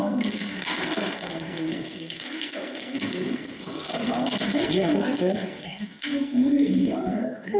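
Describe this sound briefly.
Indistinct voices talking in a small room.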